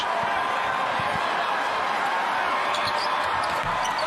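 Steady arena crowd noise, with a basketball bouncing a few times on the hardwood as the shooter dribbles at the free-throw line.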